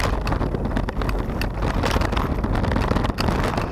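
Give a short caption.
Mountain bike riding fast down a rough dirt singletrack, its frame and parts rattling and knocking constantly, with tyre noise and wind buffeting on the microphone of a handlebar-mounted camera.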